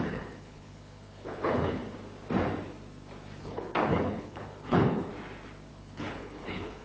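A karate kata being performed: about seven sharp swishes and thuds, a second or so apart, from the gi snapping with each strike and block and from bare feet stamping and sliding on a wooden floor. A faint steady hum runs underneath.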